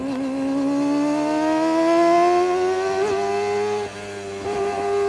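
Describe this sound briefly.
Kawasaki ZX-25R's 249 cc inline-four through an Orion aftermarket exhaust, revving high and rising and falling in pitch under way.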